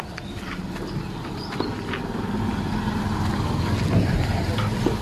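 A vehicle engine running steadily, getting gradually louder.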